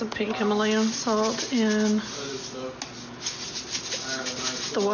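Salt shaken from a container into a pot of water: a dry rattling of grains in quick repeated shakes, with a woman talking over it.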